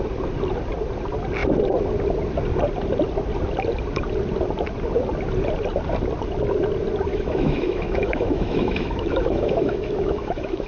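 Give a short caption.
Muffled underwater sound of water moving around a submerged camera.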